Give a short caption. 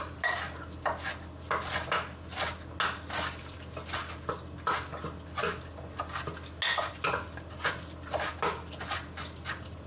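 Kitchen knife chopping napa cabbage on a cutting board.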